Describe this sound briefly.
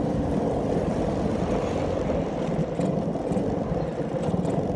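Motorcycle engine running under way as it is ridden.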